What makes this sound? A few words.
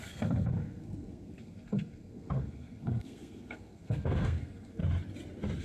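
kayak rack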